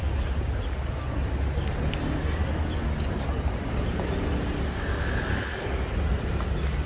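A steady low motor rumble, like traffic or engines, with short high-pitched chirps now and then.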